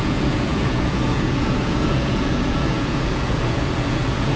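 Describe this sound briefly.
Steady rush of airflow around the canopy of an SZD-50 Puchacz two-seat glider in flight, heard from inside the cockpit as an even, low rumble.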